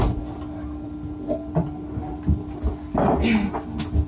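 Small handling and mouth noises from the pianist drinking from a ceramic mug and setting it back down: a short sound at the start and a louder one about three seconds in. A steady low hum runs underneath.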